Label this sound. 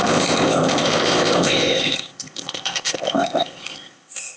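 forge blower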